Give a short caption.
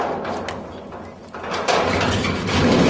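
Heavy sheet-metal double gate being pushed shut and fastened: a long scraping, rattling noise in two stretches.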